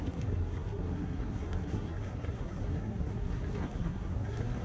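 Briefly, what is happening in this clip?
Wind buffeting the microphone of a camera on a moving electric wheelchair bike attachment, a steady low rumble with road noise from the ride.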